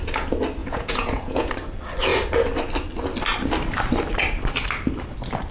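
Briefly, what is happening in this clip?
Close-miked mukbang eating: wet chewing, lip smacks and crunches as a person eats rice, boiled beef and mustard leaf by hand.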